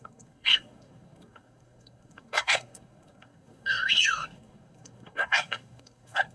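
A young quaker (monk) parakeet chattering in short squeaky calls about once a second, with a quick double call near two and a half seconds in. About three and a half seconds in it gives a longer wavering squeak, a mimicked kissing sound.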